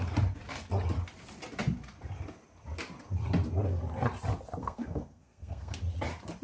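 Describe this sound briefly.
Golden retrievers play-growling in several low rumbling bouts as an adult dog mouths and wrestles a puppy, with paper rustling and claws scraping through it.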